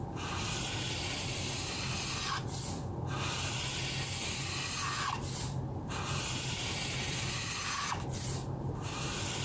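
Black Caliart alcohol marker's felt nib dragging across paper with a scratchy hiss. It draws a long straight line about every three seconds, with a brief pause between strokes as the marker is lifted.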